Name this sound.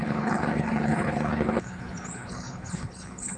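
truck engine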